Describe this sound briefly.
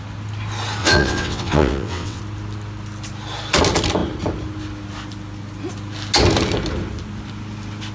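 Bat hitting the tethered ball of a Hit-A-Way swing trainer again and again.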